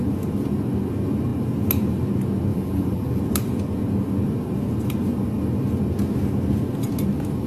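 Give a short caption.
Hoof nippers snapping through an overgrown horse's hoof wall.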